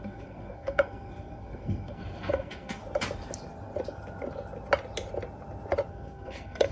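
Small nut being worked onto its thread inside a metal detector's handle housing: irregular light clicks and ticks of metal and plastic, about two a second, over a faint steady hum.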